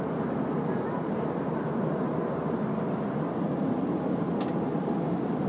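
Steady cabin noise of an airliner in flight, heard from inside the cabin: an even, unbroken rush of engine and airflow noise. A brief click about four and a half seconds in.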